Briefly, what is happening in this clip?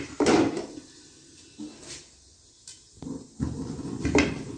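A few soft knocks and short rubs as the dough is handled on a rolling board.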